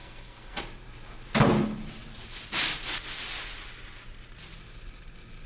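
A wooden bedroom door is shut with a single sharp thud about one and a half seconds in, the loudest sound here. A rustle of clothing follows for a second or so as a garment is pulled off.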